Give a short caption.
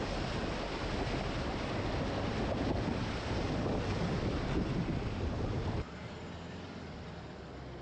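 Mahindra Bolero Camper pickup fording a shallow, rocky river, its front tyre throwing up a constant rush of splashing water over the engine running underneath.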